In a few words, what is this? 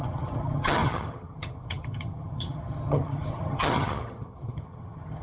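pistol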